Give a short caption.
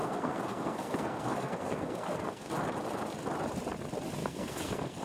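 A mini bike's small engine running while riding, mixed with heavy wind noise rushing over the helmet-mounted microphone.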